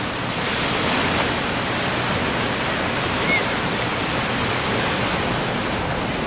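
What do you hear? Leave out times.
Small waves lapping and breaking on a sandy beach, a steady wash of surf.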